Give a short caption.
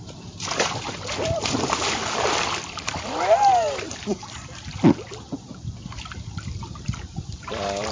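Water sloshing and splashing in an inflatable hot tub as a person climbs in and settles into the water, with scattered knocks and taps along the way.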